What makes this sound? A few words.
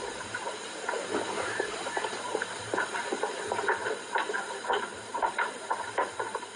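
film soundtrack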